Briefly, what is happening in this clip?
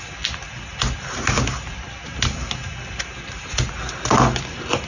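Scattered light taps and clicks of hand paper-crafting: cardstock and foam adhesive dimensionals being handled and pressed down on a work surface. About ten separate taps.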